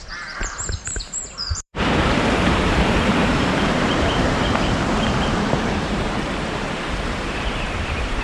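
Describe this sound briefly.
Woodland birds calling, many short repeated calls.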